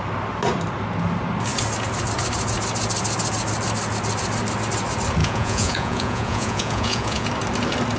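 A single sharp knock of cookware about half a second in, then a long run of fast, fine scraping clicks as sesame seeds are dispensed from a small sesame bottle over a fried egg.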